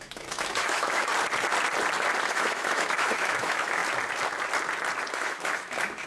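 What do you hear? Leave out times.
Audience applauding, many hands clapping together.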